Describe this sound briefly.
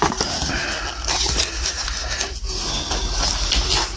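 Clear plastic sleeve and tape crinkling and tearing as fingers pick at a taped banknote holder in a cardboard mailer. Irregular rustling with scattered sharp snaps.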